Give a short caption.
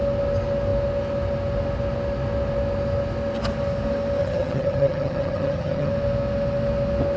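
Airliner cabin noise while taxiing after landing: a steady low rumble with a constant droning tone over it, the jet engines at idle.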